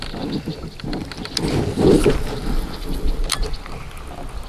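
Small waves lapping and slapping against a kayak hull, swelling briefly mid-way, with two sharp knocks about two seconds apart.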